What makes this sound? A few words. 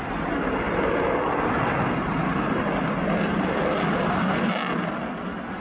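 jet engine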